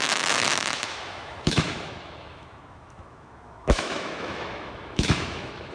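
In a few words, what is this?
firework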